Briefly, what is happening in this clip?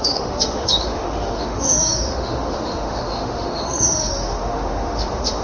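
Songbirds singing: repeated phrases of rapid high trills alternate with short, thin whistles that fall in pitch, over a steady low background noise.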